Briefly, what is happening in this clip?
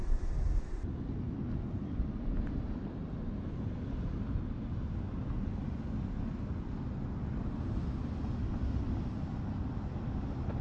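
Wind buffeting the camera microphone outdoors, a steady rumbling hiss with no distinct machine tone.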